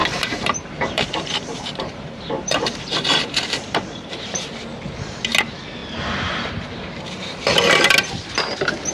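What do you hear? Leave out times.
Steel brick trowel scraping and knocking on a mortar spot board as mortar is picked up and buttered onto blue engineering bricks.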